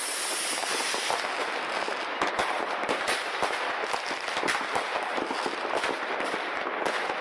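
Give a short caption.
Fireworks and firecrackers going off all over a town at once: a continuous crackle of countless bangs, near and far, with no pause.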